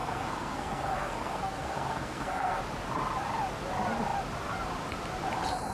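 A large flock of sandhill cranes calling overhead, with many overlapping calls blending into a continuous chorus.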